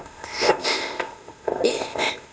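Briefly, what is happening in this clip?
A person sobbing.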